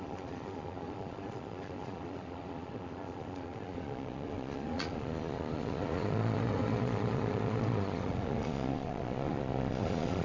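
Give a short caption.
Mercedes-Benz Citaro G C2 articulated city bus's diesel engine running steadily at idle.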